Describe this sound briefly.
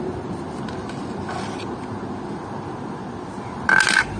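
Hard PLA plastic parts of a 3D-printed box, key, slider and coin clicking and scraping as they are worked by hand.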